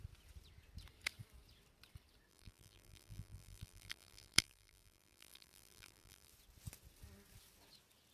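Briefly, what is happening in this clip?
Handling in dry brush: rustling of stems and leaves, low thumps on the microphone, and several sharp clicks or snaps spread through it.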